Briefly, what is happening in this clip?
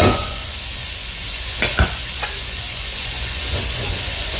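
Ground sausage sizzling steadily in a stainless steel skillet as it browns, with a plastic meat chopper scraping and knocking against the pan as it breaks up the meat.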